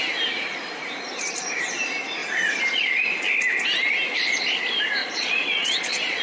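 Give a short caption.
A chorus of many birds chirping and calling together.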